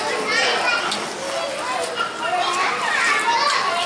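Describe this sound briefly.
Children playing, with several young voices talking and calling out over one another.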